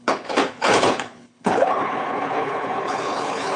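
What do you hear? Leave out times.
A few handling clicks and knocks.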